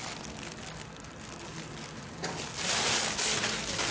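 Thin plastic carrier bag rustling and crinkling as a cat noses into it for food, with a louder burst of crackling about three seconds in.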